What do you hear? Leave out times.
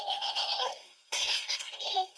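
A toddler laughing hard in repeated high-pitched peals.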